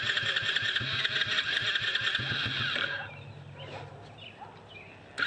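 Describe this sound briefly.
Loncin 110 cc four-stroke ATV engine cranking on its electric starter: a steady starter whine over a rhythmic chug of compression strokes, with the engine not catching.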